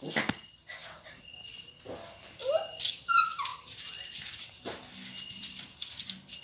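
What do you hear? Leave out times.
Dogs play-fighting on a floor mat.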